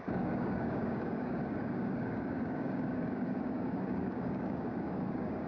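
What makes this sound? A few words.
traffic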